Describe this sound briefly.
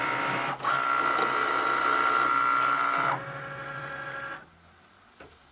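Cricut cutting machine running a cut through iron-on vinyl: its carriage and roller motors give a steady whir with a whining tone.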